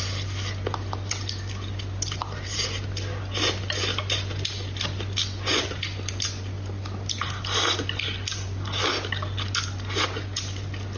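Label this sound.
chopsticks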